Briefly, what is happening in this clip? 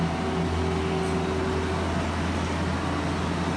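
Mustang 1650 compact track loader's engine running steadily.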